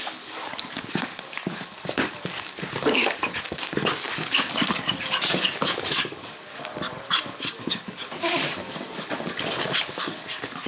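Chinese crested puppies panting and scuffling on the floor, with many irregular small clicks and scratches.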